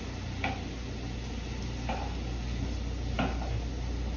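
Sliced zucchini, yellow squash and onion sautéing in olive oil in a skillet: a steady sizzle, with a wooden spatula knocking and scraping the pan three times as the vegetables are tossed. A low steady hum runs underneath.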